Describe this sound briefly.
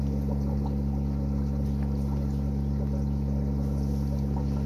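Aquarium pump running with a steady hum and a faint watery hiss, with a few faint ticks now and then.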